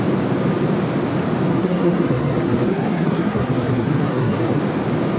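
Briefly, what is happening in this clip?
Steady, faint rushing noise with no speech, even throughout.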